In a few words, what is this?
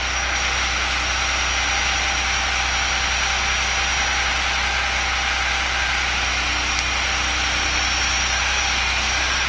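truck engine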